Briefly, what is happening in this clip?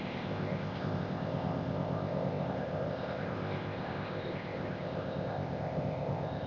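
Diesel locomotives hauling a loaded coal train, a steady low engine drone that runs without a break.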